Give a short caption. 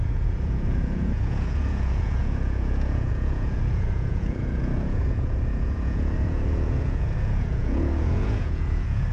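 Honda CRF dual-sport motorcycle's single-cylinder four-stroke engine running under way, heard from on board.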